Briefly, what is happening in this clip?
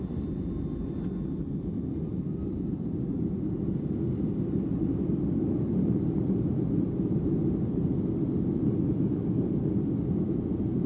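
Cabin noise of a Boeing 757-300 on its takeoff roll, heard through the fuselage from a window seat.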